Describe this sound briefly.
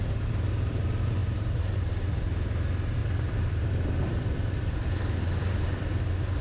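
Honda CB500X's parallel-twin engine running steadily at an even, unchanging speed, with no revving.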